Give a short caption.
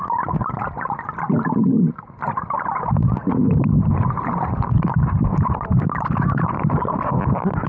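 Dull, muffled underwater sound from a submerged action camera's microphone: water rushing and gurgling around it as the swimmer moves, in uneven surges.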